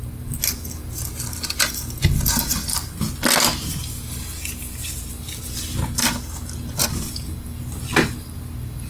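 Light clicks and taps of a wristwatch case and small tools being handled with gloved hands on a bench mat, with one louder rustling scrape about three seconds in.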